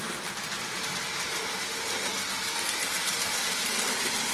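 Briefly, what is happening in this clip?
N gauge model diesel locomotives running: small electric motors whirring, with the wheels rolling on the track, steady throughout.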